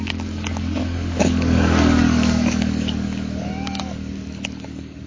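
A motor engine hums steadily nearby, growing louder about one and a half seconds in and then easing off. A few short, arching chirpy calls sound over it.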